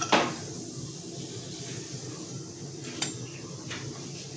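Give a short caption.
Steel spatula clinking and scraping against a cast-iron kadai and a steel plate as fried pakoras are lifted out. A handful of sharp metallic clinks.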